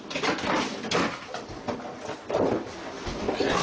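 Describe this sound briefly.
A large cardboard box being handled and opened.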